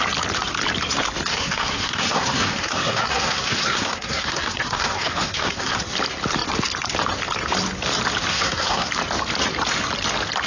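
Several puppies eating soaked kibble together from a metal bowl: a steady mass of wet lapping, smacking and chewing clicks with no pause.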